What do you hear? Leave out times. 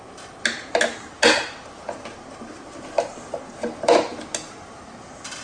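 Irregular sharp clicks and knocks of hard plastic parts as the suction-motor housing of a Roomba automatic clean base is handled and pulled apart, with a few louder knocks spread through.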